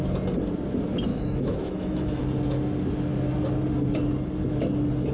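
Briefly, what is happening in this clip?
Heavy diesel engine of a logging machine running steadily as it moves slowly along a dirt lane, with scattered light knocks and rattles.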